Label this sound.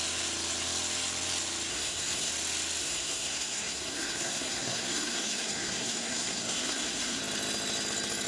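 outboard motor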